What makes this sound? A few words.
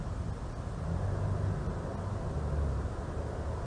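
engine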